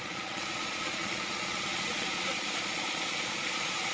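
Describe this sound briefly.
Sawmill band saw cutting through a large, very hard acacia log, its blade hissing through the wood over the steady hum of the machine.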